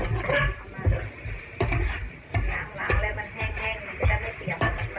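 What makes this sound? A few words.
spatula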